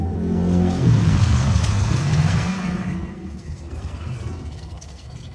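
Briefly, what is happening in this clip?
Passing motor vehicles.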